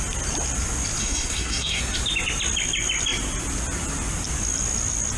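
Outdoor insect chorus: a high-pitched insect trill repeating about every two seconds over a steady low background hum, with a bird calling a quick series of about eight short chirps about one and a half seconds in.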